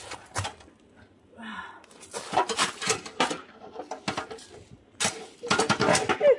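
Metal clinking and rattling from a small portable charcoal barbecue grill as it is handled, in several quick bursts of clicks.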